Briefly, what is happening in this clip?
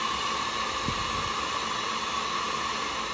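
Electric tilt-head stand mixer running steadily at speed, a loud even motor whir with a whine, beating the last of six eggs into cream cheese pound cake batter.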